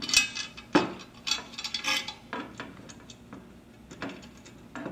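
Metal butterfly cable hanger clicking and scraping as it is bent around a coaxial cable and its bolt is fitted through, the metal knocking on a metal plate. The clicks are sharpest and loudest in the first two seconds, then lighter ticking follows.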